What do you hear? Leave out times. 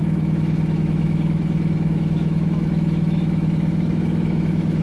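Carbureted engine of a pro street Starfire firing up after the gas pedal is pumped.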